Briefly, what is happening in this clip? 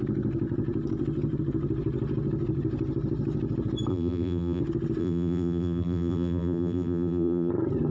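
Motorcycle engine running steadily at low speed over a rough dirt track, a close, continuous low drone.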